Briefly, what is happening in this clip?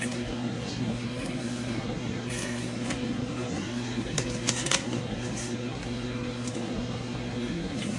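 A steady low hum with a pitched drone, with a few brief clicks and rustles from a person eating finger food by hand.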